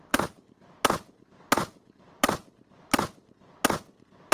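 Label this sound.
shotgun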